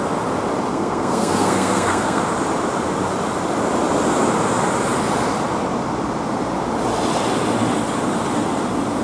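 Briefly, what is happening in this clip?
Steady road traffic noise: cars passing on a multi-lane road, an even rushing of tyres and engines.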